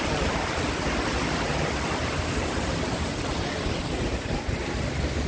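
Steady rushing splash of water running down a rock cascade fountain, over a continuous low rumble.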